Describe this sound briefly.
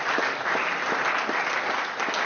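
Audience applauding.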